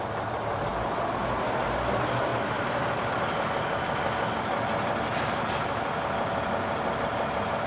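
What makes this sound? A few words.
construction machinery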